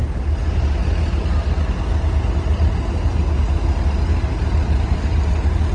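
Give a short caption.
A large engine idling steadily with a low rumble.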